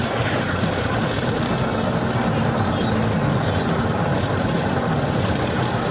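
Steady engine and road noise of a car driving at highway speed, heard from inside the cabin.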